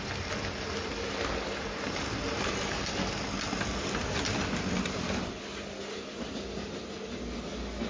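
H0-scale model diesel locomotive and mail van rolling along the track, their wheels clicking sharply over rail joints and points four or five times around the middle, after which the running noise falls away.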